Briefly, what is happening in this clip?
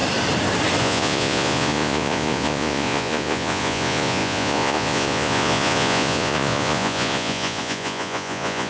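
Freight train of intermodal well cars rolling past, a steady rumble of steel wheels on rail with repeated clicking over the rail joints.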